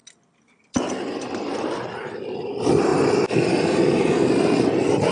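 Propane roofing torch lit about half a second in, then burning with a steady rushing noise that gets louder about two and a half seconds in, heating the SBS rubber peel-and-stick membrane to make it stick.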